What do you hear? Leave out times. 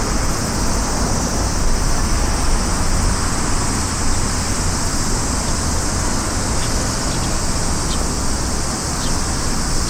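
Steady, high-pitched chorus of cicadas.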